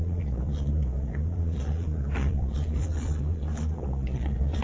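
Steady low room hum with faint rustles and small clicks. A single sharp tap comes a little before the end.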